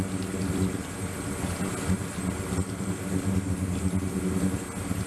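Water splashing and bubbling as a jet pours into a flowing-water ultrasonic cleaning tank, over a steady low hum from the running equipment.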